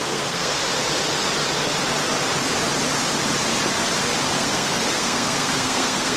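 Steady rushing noise of running water, even and unchanging.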